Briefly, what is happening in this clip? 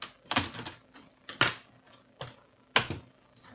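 Plastic top case of a Toshiba Satellite A210 laptop being pried loose at its edges: a string of sharp, irregular clicks and snaps as its latches let go and the plastic flexes.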